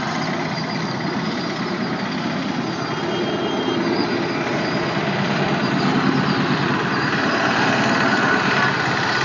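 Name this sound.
diesel locomotive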